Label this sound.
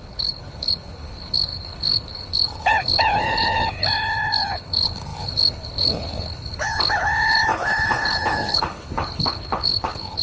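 cricket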